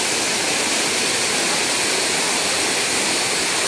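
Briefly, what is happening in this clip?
Waterfall: white water pouring down a narrow rocky chute, a steady loud rush of water.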